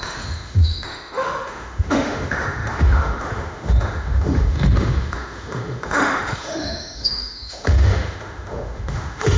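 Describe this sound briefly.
Table tennis ball being hit back and forth in a rally: sharp, ringing clicks as it strikes the players' bats and bounces on the table, coming in quick, irregular succession.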